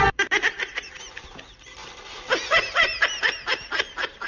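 A person laughing in short repeated bursts, picking up about two and a half seconds in, after a short loud pitched sound at the very start.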